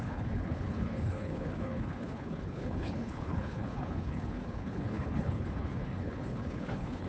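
Steady low rumble of harbour background noise, with a few faint ticks.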